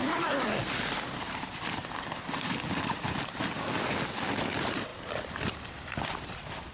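Camouflage fabric and a backpack being handled, with irregular rustling and crinkling, scattered small clicks, and one sharp click about five and a half seconds in.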